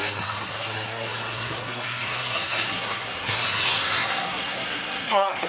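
Tiger I tank's V-12 petrol engine running as the tank drives, a steady low drone that picks up a little over halfway through. Speech starts near the end.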